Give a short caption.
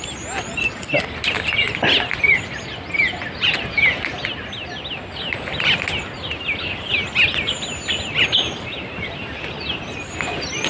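Small birds chirping repeatedly.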